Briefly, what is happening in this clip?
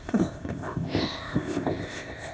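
Orange Louis Vuitton cardboard shoe box being opened and handled: a string of light knocks and taps.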